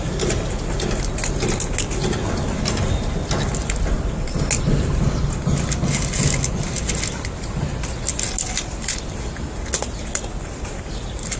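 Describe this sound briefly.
Cat eating dry kibble from a plate: irregular crunches and sharp little clicks, some louder than others.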